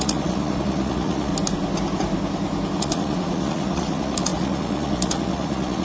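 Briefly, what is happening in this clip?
Steady low hum of room and equipment noise, with scattered faint clicks of a computer keyboard or mouse being worked.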